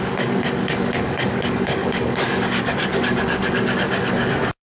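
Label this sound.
puppy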